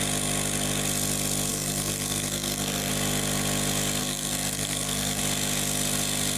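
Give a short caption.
Hot air rework gun blowing steadily: a constant hum with a hiss of moving air, as it heats a replacement MOSFET onto a motherboard's VRM section.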